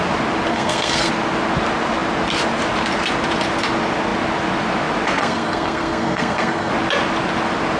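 Sparse light clicks and taps of a small plastic spoon and fingers against a plastic tray while the candy sushi rice is worked, with two sharper clicks near the end, over a faint steady hum.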